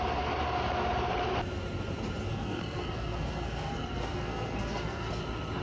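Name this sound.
train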